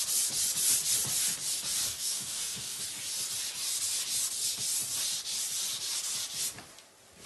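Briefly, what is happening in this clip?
A chalkboard eraser rubbing chalk off a blackboard in quick, continuous back-and-forth strokes.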